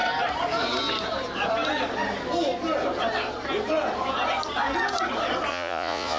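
Several people chattering over one another, with a steady low hum underneath.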